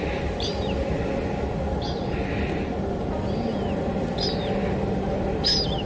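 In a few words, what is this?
rain and bird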